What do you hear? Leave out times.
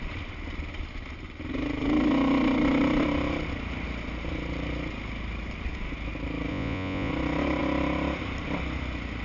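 Dual-sport motorcycle engine on a dirt trail, revving up and easing off again and again as the throttle opens and closes.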